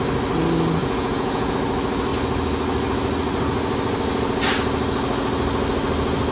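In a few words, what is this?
car engine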